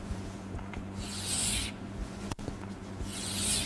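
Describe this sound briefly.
Chalk scraping down a chalkboard as long vertical lines are drawn one after another.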